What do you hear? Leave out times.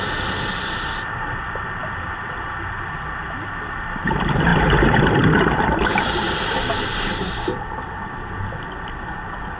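Scuba diver breathing through a regulator underwater.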